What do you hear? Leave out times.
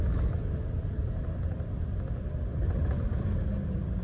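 Scania N94UD double-decker bus's diesel engine and road rumble, heard inside the bus.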